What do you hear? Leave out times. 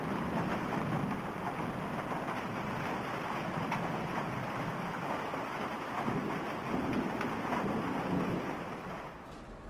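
Steady heavy rain with several low rolls of thunder.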